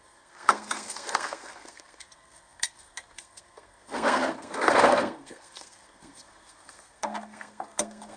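Ratchet wrench and 17 mm socket working the oil drain plug of a truck's engine oil pan, with sharp metal clicks and tool clatter against a plastic drain pan. About three and a half seconds in there is a louder rush of noise lasting about a second, and near the end another run of quick clicks.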